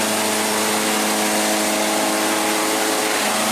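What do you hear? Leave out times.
CS300 concrete scarifier running, its electric motor driving the cutter drum as it strips an epoxy coating off a concrete floor: a loud, steady, dense grinding noise with a hum that wavers a little in pitch.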